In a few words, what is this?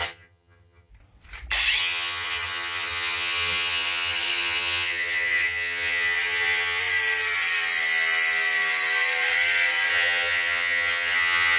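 angle grinder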